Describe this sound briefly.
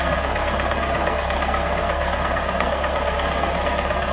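Case 1394 tractor's diesel engine running steadily while its front loader lifts a welder on a sling.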